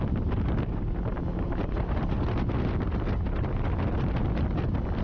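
Wind buffeting the microphone in a steady low rumble, over a 50 hp outboard motor running at speed.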